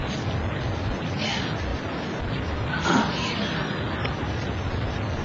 Sound effects > Human sounds and actions
Rachel's Hard at Work
The office was quiet, the kind of quiet that made the tick of a wall clock sound like a hammer. Afternoon sunlight poured through the blinds in narrow gold stripes, painting her desk in light and shadow. The hum of the city below was distant, like a forgotten memory. She leaned back in her chair, eyes closed, exhaling slowly. The tension of the day pooled at the base of her spine and radiated outward — dull, warm, insistent. The pressure behind her temples finally broke like a storm giving way to rain. A gasp escaped her, unbidden, as something deep inside her unclenched. The sound echoed softly off the glass partitions, curling around the edges of the room like smoke. Her breath caught, then came again — staggered, sharper. It was relief, release, a wild and private moment wrapped in steel and drywall. She didn’t move. Just let herself feel. The cool air kissed her skin; the polished desk beneath her hand felt like marble. Outside, someone coughed in a hallway.
solo, work, orgasm, vocal, female, public, moaning